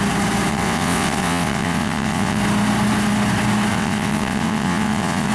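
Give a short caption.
Sakpattana KM AMT corn combine harvester running steadily while harvesting: an even engine drone with a constant hum and a faint whine that wavers slightly in pitch.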